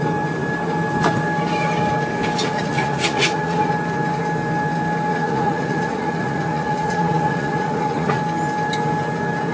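Sole treadmill running, its motor giving a steady high whine over a low hum. A few sharp clicks come between about one and a half and three and a half seconds in.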